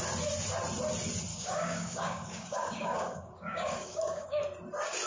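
A dog yipping and whining, about two to three short pitched calls a second, over a steady high hiss.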